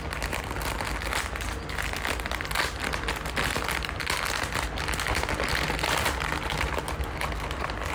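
Clear plastic packet crinkling and crackling as hands pull it open, in an irregular run of small crackles with one sharper, louder crackle about two and a half seconds in.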